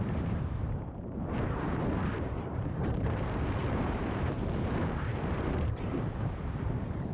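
Wind buffeting the skier's camera microphone, mixed with skis hissing and swishing through about ten inches of fresh powder. The noise rises and falls in surges with the turns.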